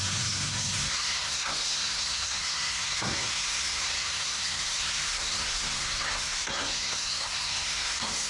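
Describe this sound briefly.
Sirloin steaks searing on a Blackstone flat-top griddle.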